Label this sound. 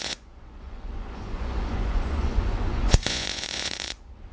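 welder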